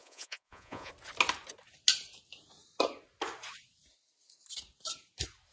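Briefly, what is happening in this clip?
Blue painter's tape being peeled off a thin sheet of wood veneer in several short, faint pulls.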